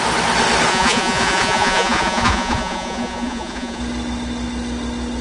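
Air-handler blower motor winding down once the thermostat's cooling call is switched off: its steady air rush fades over a few seconds, with a single sharp click about a second in and a low hum left at the end.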